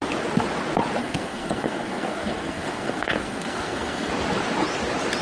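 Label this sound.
mortar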